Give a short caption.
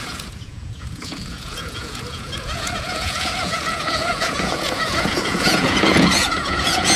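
An Element RC Enduro Trail Walker scale crawler's electric motor and gears whining as it crawls over dirt and rock. The whine rises in pitch.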